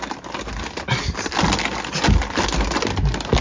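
Plastic bag of shredded cheese crinkling and rustling as it is handled and pulled out of a refrigerator drawer, with a sharp knock about three and a half seconds in.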